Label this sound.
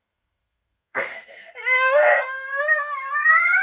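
child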